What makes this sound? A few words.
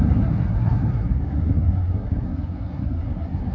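truck engine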